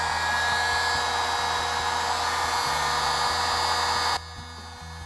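Harbor Freight heat gun running, a steady rush of blown air with a thin whine, shrinking heat-shrink tubing over a soldered lead; it cuts off suddenly about four seconds in.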